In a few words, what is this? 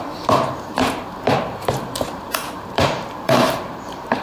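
spoon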